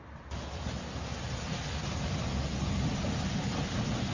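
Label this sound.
fire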